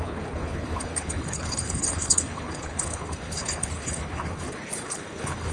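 Metal tags and leash clip on a walking dog's harness jingling lightly and irregularly with its steps, over a low steady background hum.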